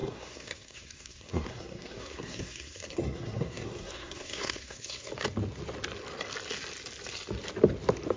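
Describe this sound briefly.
Reformed chalk crumbs and chunks crunching and crackling as bare hands squeeze and crush them.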